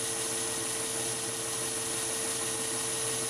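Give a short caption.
Mini lathe running, its spindle turning an end mill that cuts a slot along an aluminium bar held in a toolpost vice: a steady motor hum with a high whine and cutting noise.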